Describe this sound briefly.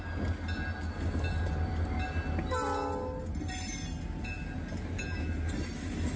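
Illinois Central diesel locomotive leading a freight train approaching and passing, its engine rumble growing louder.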